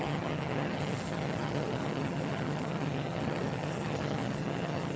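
Steady roaring hiss of gas torches playing flames on hot glass, with a low steady hum underneath.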